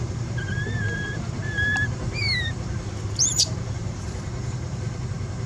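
Infant long-tailed macaque crying: a series of thin, whistle-like squeals, one of them falling in pitch, and a short, loud, high-pitched scream about three and a half seconds in. A steady low rumble runs underneath.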